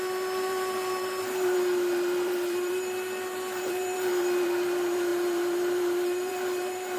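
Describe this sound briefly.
A 1997 Hoover Turbopower U1060 upright vacuum cleaner running with a loud, steady howl; the owner says the machine needs a service and its cooling fan some work.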